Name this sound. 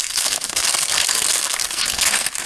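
paper bag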